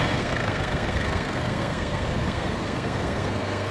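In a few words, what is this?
car engine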